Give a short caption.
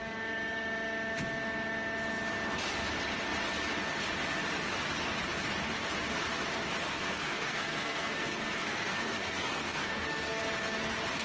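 Fully automatic horizontal hydraulic baler running, with a steady machine hum of several tones.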